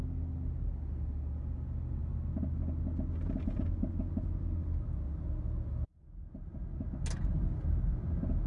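Ford 5.0-litre V8 heard from inside the truck's cab, pulling under load at about 2,000 rpm with intermittent popping, like a backfire on acceleration, sometimes likened to a popcorn maker. The popping comes from a leaking direct-injector seal on cylinder number 6, though no misfire is logged. The sound breaks off briefly about six seconds in, and a sharp click comes about a second later.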